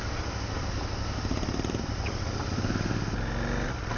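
Royal Enfield Bullet 500's single-cylinder engine running steadily as the motorcycle is ridden along.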